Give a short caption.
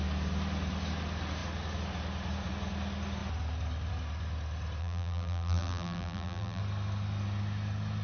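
1950 Farmall Cub's four-cylinder flathead engine running steadily as the freshly restored tractor is driven.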